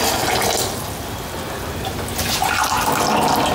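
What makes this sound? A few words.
water pouring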